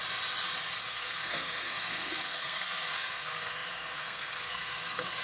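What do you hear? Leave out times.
Gas torch flame burning with a steady, unbroken hiss while heating platinum in a crucible at a low setting, for a slow heat-up before the melt.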